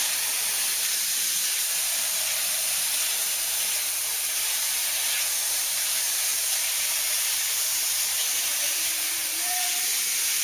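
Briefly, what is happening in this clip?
Flip-top cap closing machine running with a steady high hiss.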